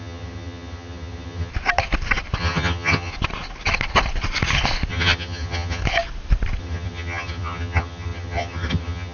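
A climber's gasping, panting breaths mixed with short knocks and scrapes of gear against snow and rock. They start about one and a half seconds in and keep going irregularly.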